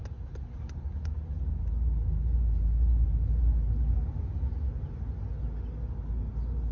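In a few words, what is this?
rooster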